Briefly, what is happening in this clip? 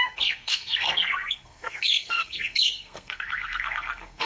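Budgerigars chattering and warbling: a fast, almost unbroken run of chirps, squawks and short whistles with brief pauses.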